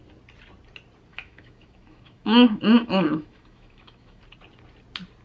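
Close-miked chewing of seafood: quiet, scattered wet mouth clicks and smacks. About two seconds in, her voice breaks in briefly with three quick syllables.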